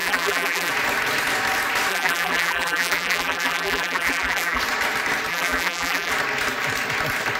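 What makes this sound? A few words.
applause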